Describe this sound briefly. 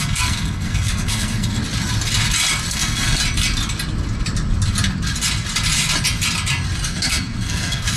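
Metal chains of a portable disc golf basket clinking and jingling as they are clipped onto the basket's hooks. The clinks come in irregular bursts throughout.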